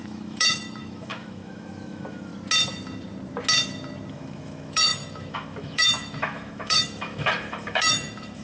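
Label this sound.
crossing bell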